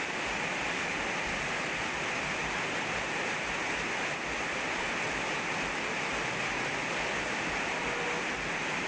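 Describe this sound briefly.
Heavy rain falling on a wet paving-block car park: a dense, steady hiss of rain without a break.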